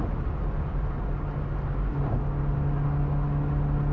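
Hyundai Veloster N's 2.0-litre turbocharged four-cylinder running at highway speed, heard from inside the cabin over steady road and wind noise. Its steady hum drops away about a quarter second in and comes back about two seconds in.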